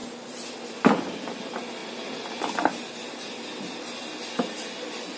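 A few sharp knocks and clicks, the loudest about a second in, as a Ryobi polisher and a screwdriver are handled on a wooden workbench, over a faint steady background hum.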